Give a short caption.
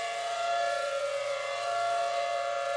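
ACA Allertor 125 rotating siren sounding a steady full-alert tone, its 10/12-port rotor giving two pitches at once as a chord.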